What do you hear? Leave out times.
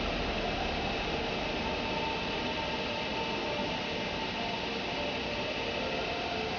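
DB class 101 electric locomotive standing at the platform, its cooling fans and electrics running with a steady hum and several steady whining tones.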